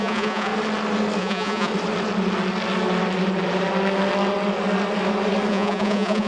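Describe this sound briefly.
Several stock car engines running hard around a short oval.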